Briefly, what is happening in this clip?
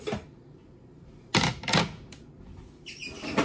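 Kitchen handling noises: a series of separate knocks and clunks, like cupboard doors and utensils, as a cutting board and chef's knife are fetched and set down on a glass-top stove.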